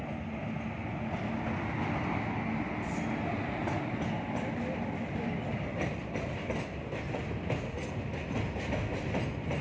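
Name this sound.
freight train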